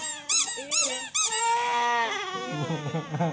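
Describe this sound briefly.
Infant crying in a pool.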